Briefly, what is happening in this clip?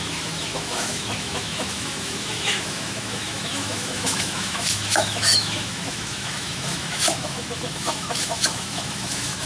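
Cleaver slicing an onion on a wooden chopping board.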